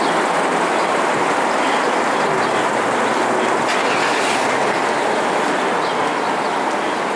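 Steady outdoor traffic noise, an even rush with no single engine standing out, and a few faint ticks.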